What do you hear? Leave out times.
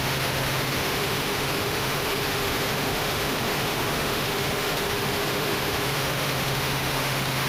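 RC model Cessna Skywagon's motor and propeller in flight, heard from an onboard camera: a loud, steady drone under a heavy rush of noise.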